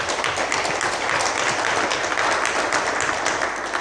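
A small audience applauding: many scattered hand claps that thin out near the end.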